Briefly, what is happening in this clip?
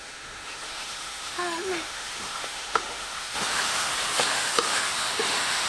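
Chopped duck sizzling in a hot wok over a wood fire.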